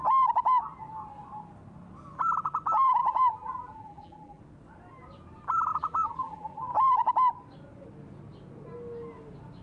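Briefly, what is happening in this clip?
Zebra doves (perkutut) cooing.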